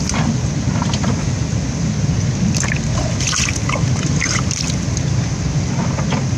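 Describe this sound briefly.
Fish splashing and thrashing in a pit of shallow muddy water as they slide out of a PVC pipe trap.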